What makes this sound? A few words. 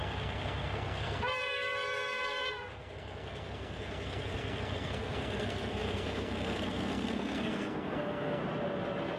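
diesel train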